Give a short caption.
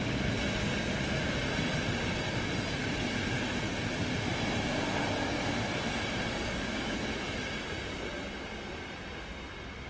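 ÖBB Nightjet train hauled by a red ÖBB electric locomotive passing on the tracks.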